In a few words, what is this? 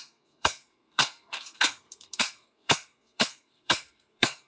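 water pump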